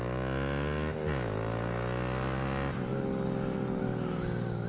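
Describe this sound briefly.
Motorcycle engine, heard from the rider's seat, accelerating with its pitch rising and breaking at two gear changes.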